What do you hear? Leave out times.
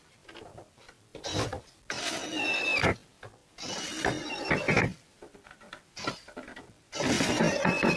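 Cordless drill running in several short bursts as it bores into and drives into a wooden upright.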